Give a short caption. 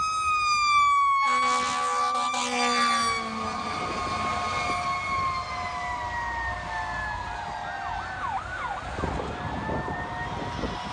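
Fire engine's Federal Q mechanical siren winding up to a high, peaking wail.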